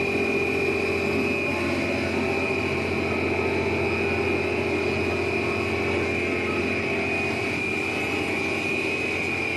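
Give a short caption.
A 2400 mm stretch film machine running steadily: a continuous mechanical hum with a strong, steady high-pitched whine over it.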